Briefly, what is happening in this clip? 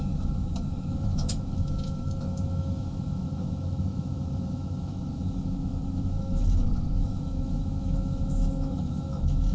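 A 35-ton excavator's diesel engine and hydraulics running under digging load, heard from inside the cab: a deep steady drone with a thin steady whine above it. A few sharp knocks and scrapes come from the bucket working soil and stones.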